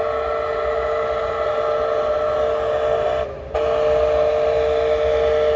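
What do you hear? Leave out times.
Canadian Pacific 2816's steam whistle sounding a loud chord of several notes, blown long, long, short, long: the grade-crossing signal as the locomotive reaches the crossing.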